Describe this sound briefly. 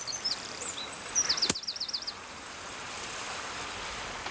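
Steady outdoor background noise with birds calling.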